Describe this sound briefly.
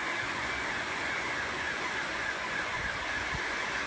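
Floodwater rushing in a fast current across a flooded street, a steady unbroken rush of water.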